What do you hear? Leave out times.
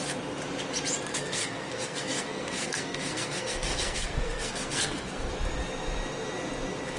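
Sandpaper rubbed by hand in quick back-and-forth strokes over a small resin 3D-printed part, smoothing off bumps left by the print supports, with a few short pauses in the rubbing.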